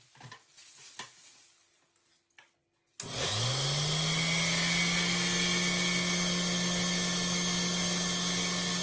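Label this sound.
juicer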